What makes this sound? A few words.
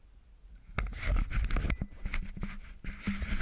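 rustling undergrowth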